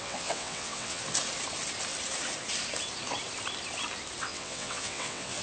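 Dogs chewing and gnawing on sticks in the grass, irregular small cracks and clicks, with a few faint high chirps.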